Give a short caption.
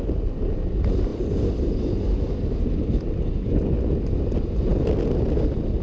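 Heavy wind buffeting on the microphone with the road and engine noise of a Yamaha NMAX single-cylinder scooter cruising at highway speed, a steady low rumble throughout.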